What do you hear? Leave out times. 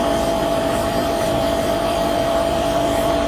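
Steady electrical hum of two constant tones over a faint even hiss.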